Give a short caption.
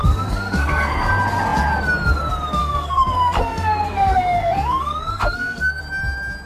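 Emergency-vehicle siren wailing: the pitch rises quickly, holds briefly.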